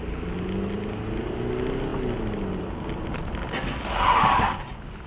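Motor vehicle running, its engine pitch slowly rising and falling, with a brief louder, hissing noise about four seconds in.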